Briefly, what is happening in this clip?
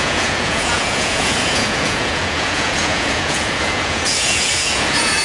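Loaded freight wagons rolling past, their wheels clattering steadily over the rail joints.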